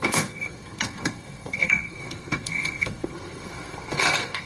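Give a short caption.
A series of sharp metallic clicks as the LGA1366 CPU socket's load plate and retention lever are closed and latched over a newly seated Xeon processor. A few clicks ring briefly, and short rustles of handling follow.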